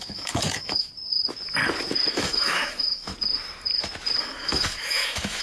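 A cricket chirping in a steady, evenly pulsed high trill. Near the start a wooden front door opens with a click and a knock, and a few soft footsteps follow.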